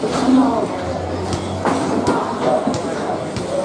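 Indistinct chatter of spectators' and players' voices around a rugby field, with a few sharp taps, the loudest a little under two seconds in.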